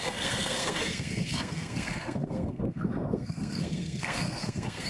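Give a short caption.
Losi LMT battery-electric radio-controlled monster trucks racing on dirt: their brushless motors whine up and down in pitch as the throttle changes, over the scrabble of tyres, with a few sharp thumps as the trucks land off jumps.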